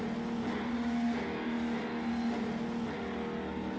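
Live rock concert sound: a held, distorted electric guitar note over dense stage and crowd noise.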